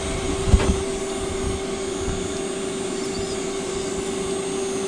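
Steady mechanical hum with a rushing, airy noise under it, one even tone held throughout, and a soft knock just under a second in.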